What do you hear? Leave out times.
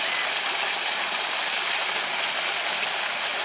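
Small garden stream running down a cascade of stacked stones, a steady splashing and trickling of water.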